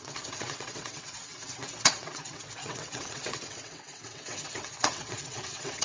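A spatula stirring and breaking up eggs in a sizzling wok of frying vegetables and sausage, with sharp clanks of the utensil against the pan about every two to three seconds.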